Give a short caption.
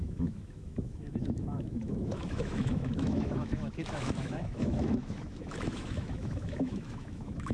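Wind buffeting the microphone on a jet ski at sea: a continuous low rumble that surges and eases in gusts, with the sea washing around the hull.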